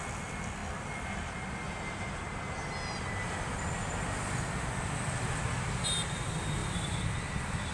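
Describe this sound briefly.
Steady road traffic noise with a low rumble.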